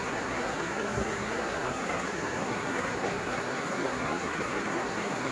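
Steady rushing noise with no speech, like moving air on a phone microphone, with one soft thump about half a second in.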